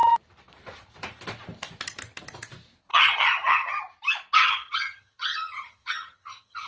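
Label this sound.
puppy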